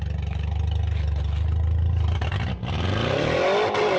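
1989 Nissan Axxess minivan's straight-piped four-cylinder engine running with a low, steady rumble, then revving hard about three seconds in, its pitch climbing and holding high.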